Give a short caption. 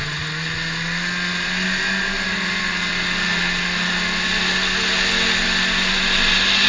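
Snowmobile engine running at speed under a steady rush of wind noise.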